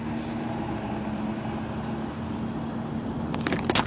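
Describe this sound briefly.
Car running at low speed, heard from inside the cabin as a steady engine hum.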